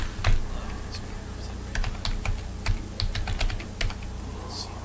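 Typing on a computer keyboard: two sharp clicks at the start, then a quick, irregular run of key clicks in the middle.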